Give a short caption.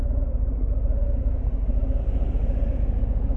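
Harley-Davidson Fat Bob's Milwaukee-Eight 107 V-twin idling steadily at a stop, a low rumble, with road traffic passing in front.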